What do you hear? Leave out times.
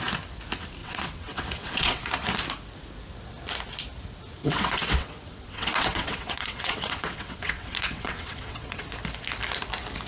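West Highland white terrier tearing and crumpling paper scraps: irregular crinkling and ripping sounds that come and go in short bunches.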